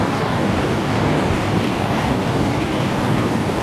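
Shallow mountain stream rushing steadily over rocks and stones.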